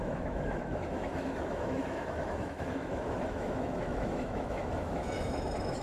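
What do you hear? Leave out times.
Freight locomotive horns sounding in greeting as trains pass.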